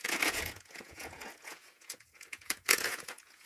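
Plastic mailing bag being torn open by hand, the film crinkling and ripping in irregular bursts. The loudest rips come about half a second in and again about three seconds in.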